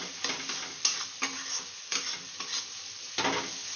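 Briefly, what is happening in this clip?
Sliced onions and spices frying in oil in a kadhai, sizzling steadily as they brown, while a metal spatula stirs and scrapes them.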